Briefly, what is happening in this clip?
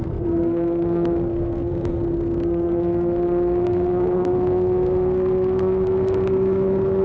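Motorcycle engine pulling at highway speed.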